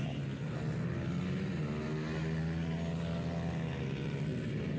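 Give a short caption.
Several small pit bike engines racing, their pitch rising and falling as the riders rev up and shift around the track.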